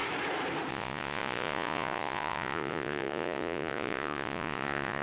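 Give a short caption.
Jet engines of several F/A-18 Hornets flying in formation make a continuous, loud rushing noise whose tone keeps shifting as the jets move across the sky.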